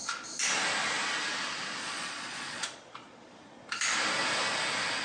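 Handheld butane kitchen torch clicked alight, its flame hissing steadily for about two seconds, then shut off with a click and, after a second's pause, clicked on again and hissing.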